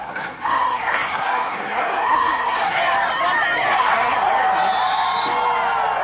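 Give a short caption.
Football crowd yelling during a play.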